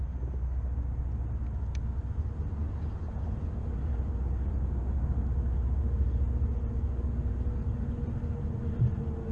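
Steady low rumble of traffic on the causeway bridge, with a faint tone that sinks slightly near the end, as of a vehicle passing. Two dull knocks come near the end, the second one louder.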